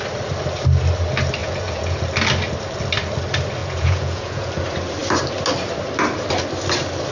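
Thin khichdi cooking in a steel kadhai on a gas flame with a steady sizzle, while a steel ladle stirs it and clinks against the pan about half a dozen times.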